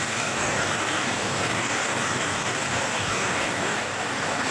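Heavy rain pouring down steadily, a dense, even hiss.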